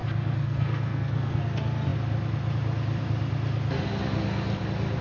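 Engine of a stationary open-sided passenger truck idling with a steady low hum, which shifts slightly in pitch about four seconds in.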